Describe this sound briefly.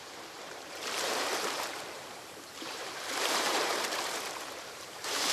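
Ocean surf, likely a recorded effect on the performance soundtrack.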